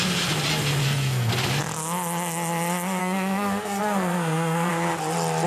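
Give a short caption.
Škoda Favorit rally car at full throttle, its engine revving up through the gears with a drop in pitch at each shift. It is heard on several separate passes, each cut off abruptly.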